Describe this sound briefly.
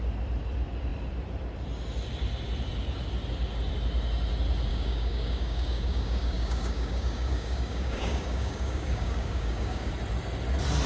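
Train passing close by, its wheels and cars giving a loud steady rumble.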